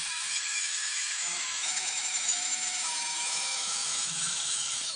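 Festool plunge saw running along a guide rail, cutting through a white-coated multiplex board with a steady whine. Near the end it is switched off and its pitch falls as the blade spins down.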